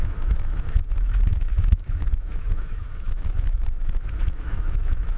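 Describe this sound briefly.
Downhill mountain bike rolling over a rocky dirt trail: steady wind buffeting on the action camera's microphone, with the clatter and rattle of the bike bouncing over stones and bumps.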